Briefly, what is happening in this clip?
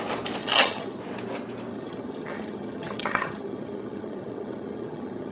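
A few short knocks and clinks of a spoon and stainless steel bowl being handled on a kitchen counter, scattered through a steady low hum.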